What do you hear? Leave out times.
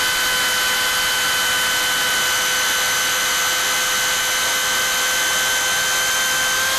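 800 W Parkside PSTK 800 C3 jigsaw making a cut.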